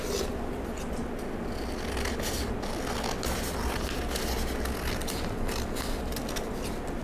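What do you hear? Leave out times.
Sewing scissors cutting through a paper sleeve pattern: a run of irregular snips, with the paper rustling as it is handled.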